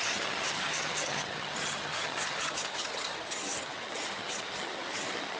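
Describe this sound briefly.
Small steel nuts and washers clicking and ticking as they are handled and threaded by hand onto the front timing-cover studs of an engine block.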